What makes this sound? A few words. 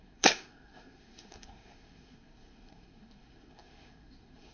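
camera shutter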